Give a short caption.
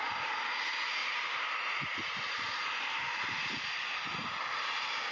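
Eurofighter Typhoon's twin EJ200 turbofan engines at taxi power.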